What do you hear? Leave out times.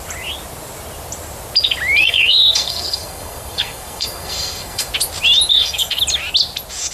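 A songbird singing in three loud phrases of quick rising, warbling whistled notes, with shorter chirps between them, over a faint low steady rumble.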